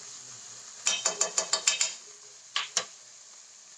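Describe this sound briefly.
Blended chilli and onion spice paste sizzling steadily in a nonstick wok.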